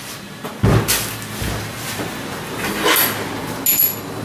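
A steel-framed window being unlatched and opened: a sharp clunk about half a second in, then more knocks and rattles, with a brief metallic squeak about three and a half seconds in.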